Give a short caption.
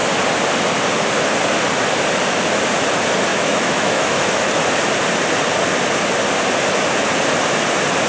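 Waterfall cascading over rocks: a loud, steady rush of water.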